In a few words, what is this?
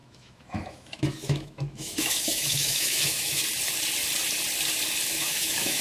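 water tap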